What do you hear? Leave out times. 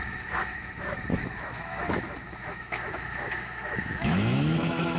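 Portable fire pump engine running hard at high revs.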